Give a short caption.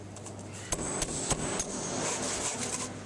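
Hammer blows on a steel drift driving a stubborn inner bearing ring out of a Mercedes W140 front wheel hub.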